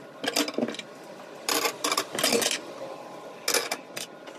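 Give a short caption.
Metal gas-hob burner caps clinking and clattering as they are dried with a cloth and set back onto the burners one by one. The sharp clinks come irregularly.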